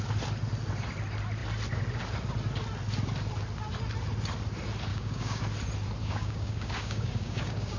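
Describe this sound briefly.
Footsteps and phone handling while walking on the pond bank: irregular soft knocks and clicks over a steady low hum.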